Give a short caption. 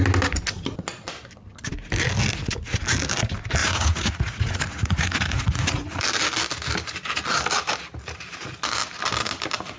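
Foil lids of instant cup noodles being peeled back and crinkled, with wooden chopsticks scraping and stirring the noodles in the cups: a dense run of crackles and sharp little clicks.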